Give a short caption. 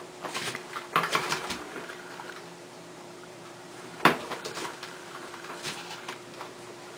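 Scattered light clicks and knocks of hands handling a dishwasher's plastic control-board housing and its wiring.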